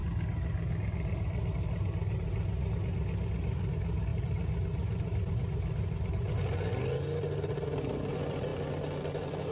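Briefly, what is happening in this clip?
Twin-turbo Camaro drag car's engine at full throttle on a drag pass, its pitch climbing and stepping up through the gears, with abrupt jumps in sound where takes from different spots are spliced together.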